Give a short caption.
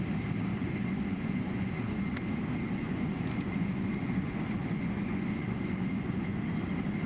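Steady cabin drone of a Boeing 777-300ER on the ground, its GE90 engines running at low power, heard from inside the cabin. A constant high whine rides over a low hum, unchanging throughout.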